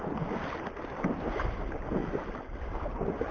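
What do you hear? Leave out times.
Boots wading through shallow marsh water, water sloshing and splashing irregularly with the steps.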